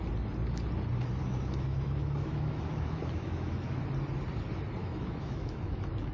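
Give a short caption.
Road traffic rumbling steadily.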